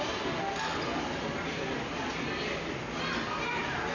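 Background chatter of many diners in a large restaurant dining room, no single voice standing out, with a couple of brief clicks about a second in and after three seconds.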